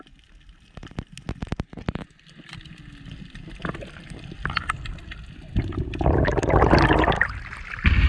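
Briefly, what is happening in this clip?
Underwater water noise around a diver's camera.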